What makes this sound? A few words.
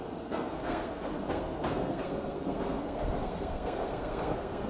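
subway train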